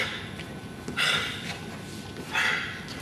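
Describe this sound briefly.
A martial artist working through a Shaolin form.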